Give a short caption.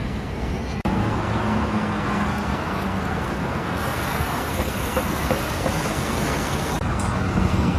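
Steady road traffic noise from a busy multi-lane highway below: cars and buses passing.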